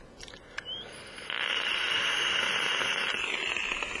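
A drag on a vape (e-cigarette): after a few faint clicks, a steady airy hiss of breath starts suddenly about one and a half seconds in, holds for a couple of seconds, then tails off.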